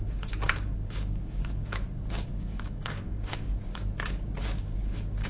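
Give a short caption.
A deck of cards being shuffled by hand.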